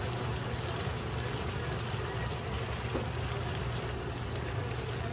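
Chicken in a thick spicy red sauce simmering in a frying pan, a steady bubbling of the sauce over a low steady hum.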